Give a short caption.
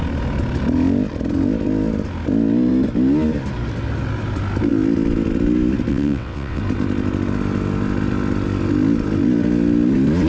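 Dirt bike engine revving up and down as the rider works the throttle and gears on a trail.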